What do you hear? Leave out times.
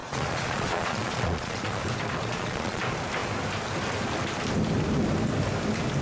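Hailstorm with heavy rain.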